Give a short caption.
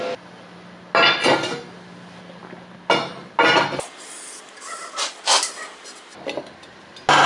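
Workshop metalworking on a steel plate. First a wire brush scrubs the plate in a few short, sharp strokes.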